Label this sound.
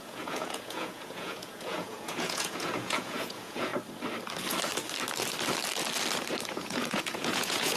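plastic bag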